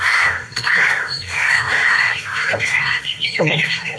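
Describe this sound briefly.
Chickens clucking in a run of short calls.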